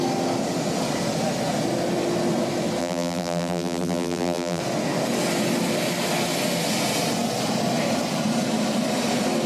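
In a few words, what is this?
ocean waves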